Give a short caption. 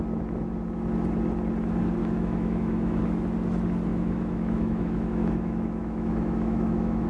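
Tow boat's engine running at a constant towing speed, a steady drone, over the rush of water and wind.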